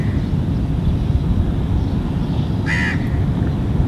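A bird calling twice, short pitched calls at the start and about three seconds in, over a steady low background rumble.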